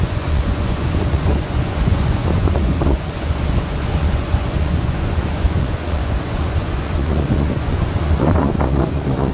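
Wind buffeting the microphone of a boat under way, a steady low rumble, with water splashing against the hull, more often near the end.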